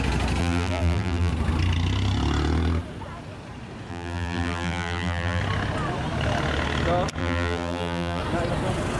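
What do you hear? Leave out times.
Street traffic: a vehicle engine running steadily close by.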